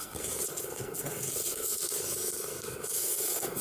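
Hands rubbing and smoothing folded paper on a cutting mat: soft paper rustling and scraping, louder for a moment a little past two and a half seconds in.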